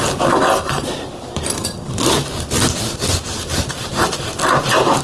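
A bread knife sawing through the crisp crust of a freshly baked white loaf on a wooden board, in a few uneven crackling strokes, with a sharp tap near the end.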